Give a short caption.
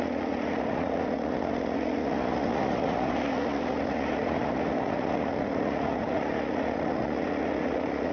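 Suzuki DR-Z400S single-cylinder four-stroke engine running under way.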